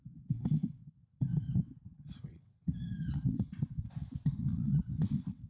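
A podcast microphone being handled and repositioned on its mount: loud irregular low rumble and thuds on the mic, with three short high squeaks from the mount.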